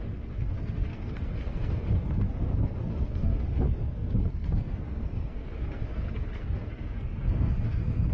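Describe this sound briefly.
Norco Sight VLT electric mountain bike riding over a rough dirt trail: a steady low rumble of tyres on dirt, with the frame, chain and suspension clattering over bumps.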